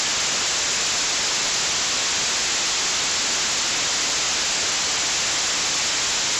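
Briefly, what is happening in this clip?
Loud, steady static hiss like white noise, with no other sound: a fault in the recorded audio track, where the soundtrack has dropped out and been replaced by noise.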